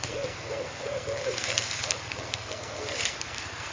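Bonfire crackling with scattered pops, under a steady run of short hooting calls, about four a second.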